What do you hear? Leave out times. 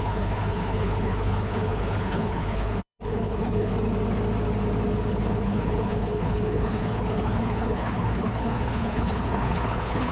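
1952 Ford 8N tractor's four-cylinder flathead engine running steadily under load, turning a rotary cutter through dry broom sage.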